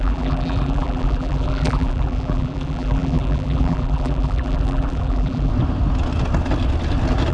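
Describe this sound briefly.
Wind buffeting the microphone on a moving vintage road bicycle, over the steady rolling noise of its tyres on the trail. A few sharp clicks from the bike come through at irregular moments.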